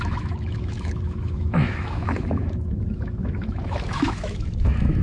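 White plastic bucket dipped into seawater over a boat's side, water sloshing and pouring in and out of it in a few splashes, over a steady low hum.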